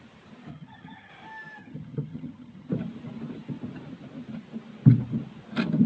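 A rooster crows once, faintly, about half a second in, followed by close knocks and rustles from hands handling the bait rig, the loudest near the end with one sharp click.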